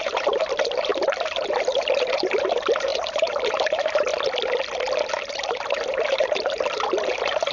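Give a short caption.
Mountain valley stream flowing: a steady, unbroken babble of running water.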